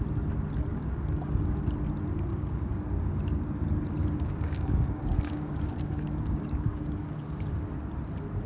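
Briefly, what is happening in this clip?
Water splashing and trickling, with scattered sharp drips and splashes over a steady low hum.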